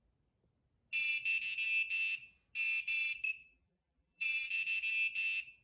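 Piezo buzzer on an Arduino RFID door lock beeping a high-pitched tone in rapid pulses, in three bursts with short gaps between them. It is the lock's access-granted signal after an authorised card is read.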